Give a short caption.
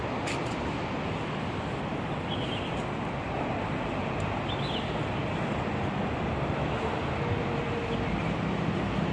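Steady city street traffic noise.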